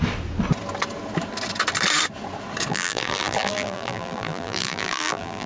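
Wooden boards being picked up, slid and set down on a workbench: a few short scrapes and knocks, roughly a second or two apart.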